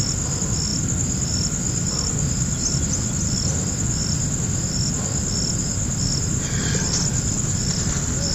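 Insect chirping, cricket-like: short high-pitched chirps repeating about twice a second over a steady high trill, above a low outdoor rumble.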